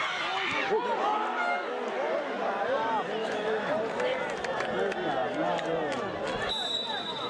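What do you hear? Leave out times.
Many voices shouting and calling over one another: players and onlookers at a football match.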